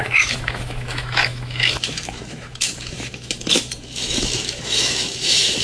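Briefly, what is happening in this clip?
Handling noise from a body-worn action camera and zip-line gear: scattered clicks and rustling, with faint voices in the background.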